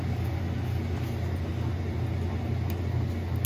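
Steady low hum of a gas boiler's hot-water circulator still running with both thermostats off, because the zone valve is stuck open and its end switch keeps the circuit closed. A couple of faint clicks come about two and a half seconds in.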